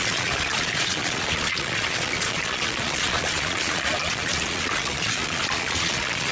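Rainwater running and trickling over a rocky dirt track, a steady wash of water, with a few soft splashing footsteps on the wet stones.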